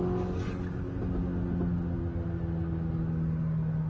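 Turbocharged four-cylinder engine of a Volkswagen Golf R running at a steady speed.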